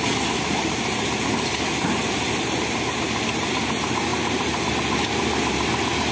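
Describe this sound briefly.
Hyundai crawler excavator's diesel engine running steadily under load while it works.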